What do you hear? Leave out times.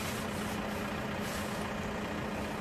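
A vehicle's engine idling steadily.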